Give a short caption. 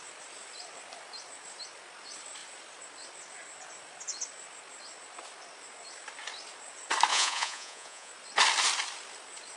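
Long bamboo pole jabbing up into a coconut palm's crown to knock down young coconuts.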